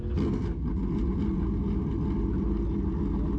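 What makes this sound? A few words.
race car engine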